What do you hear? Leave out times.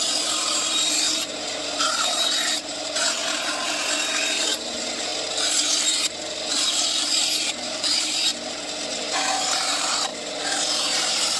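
A power tool with a humming motor cutting and working the edges of a Kydex holster shell, a steady rasp of tool on plastic that stops abruptly a few times.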